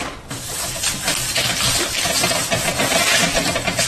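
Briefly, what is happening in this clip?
Plastic contact paper rustling as hands spread it and rub it flat over a formica-laminated panel, in a series of soft irregular swishes.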